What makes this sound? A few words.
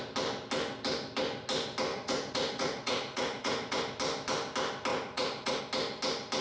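hammer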